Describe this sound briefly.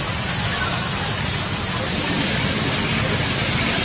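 Steady outdoor ambient noise: an even high-pitched hiss over a low rumble, unbroken and unchanging.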